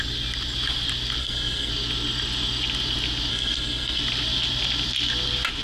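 Steady high-pitched chorus of evening insects, crickets or katydids, over a low steady hum, with a few sharp clicks near the end.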